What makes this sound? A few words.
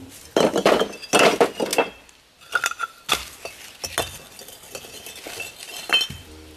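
bricks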